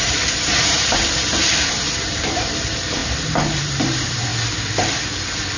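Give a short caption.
Ground beef and tomatoes sizzling in a stainless steel frying pan while a wooden spatula stirs and scrapes through them.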